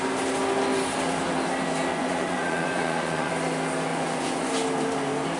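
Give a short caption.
Scania K230UB city bus heard from inside the saloon while under way.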